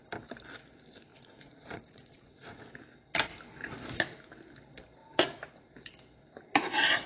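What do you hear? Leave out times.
Close-up eating sounds of a person eating by hand: chewing and mouth noises with scattered sharp clicks and scrapes.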